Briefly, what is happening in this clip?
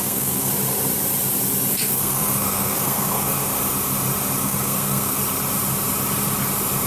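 Airbrush spraying paint.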